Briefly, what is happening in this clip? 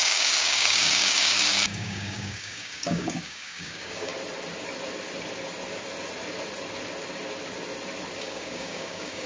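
Prawns sizzling as they fry in oil in a pan.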